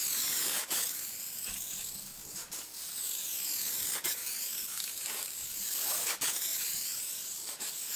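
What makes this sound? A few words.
spray can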